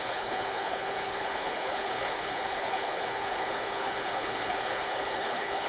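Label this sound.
heat gun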